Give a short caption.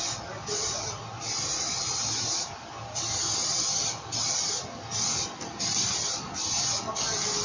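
Electric spray paint gun in use.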